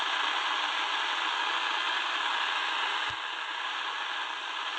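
Tecsun DR-920C shortwave radio's speaker giving a steady rush of static between stations as the dial is tuned across the 14–15 MHz shortwave range, with a brief click about three seconds in.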